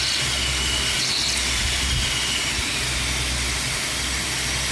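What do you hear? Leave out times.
Steam injector on a 5-inch gauge live steam Garratt running: a steady hiss of steam with water spilling from its overflow, broken by a few short, sharper spits.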